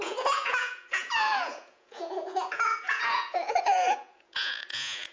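A toddler laughing hard: high-pitched laughs in about four bursts with short breaths between them.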